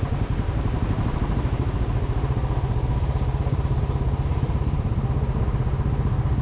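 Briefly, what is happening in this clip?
Motorcycle engine running steadily as the bike rides along, with wind and road noise.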